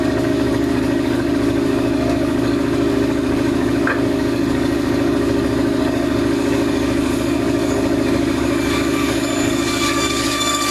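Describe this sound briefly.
Bandsaw running with a steady motor hum.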